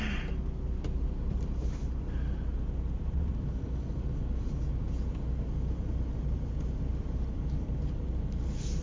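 Steady low rumble of the Peterbilt 579's diesel engine idling, heard from inside the cab, with a brief scrape of a razor blade cutting trim near the start.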